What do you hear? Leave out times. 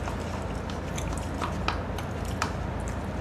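Close-miked eating sounds: chewing and mouth noises with scattered clicks of chopsticks against plastic and foil food containers, over a steady low hum.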